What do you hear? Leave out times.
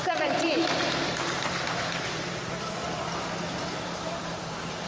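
Arena crowd noise in a large indoor hall.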